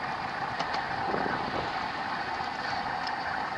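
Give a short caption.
YMC Highlander 500cc ATV running steadily while its winch hauls it forward out of deep drifted snow, a constant mechanical hum with a steady whine.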